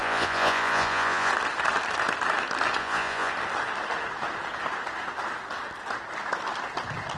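Audience applauding, dying down gradually over several seconds.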